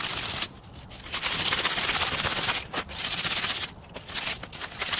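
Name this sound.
sandpaper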